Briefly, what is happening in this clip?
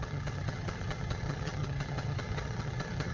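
Dirt bike engines idling with a fast, even beat.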